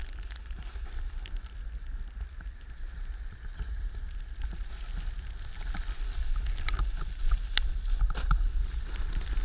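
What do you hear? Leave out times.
Snowboard sliding over snow, with wind buffeting a GoPro Hero3's microphone as a steady low rumble.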